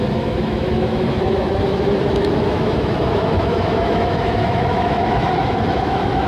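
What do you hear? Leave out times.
SMRT C151 metro train pulling out of an underground station.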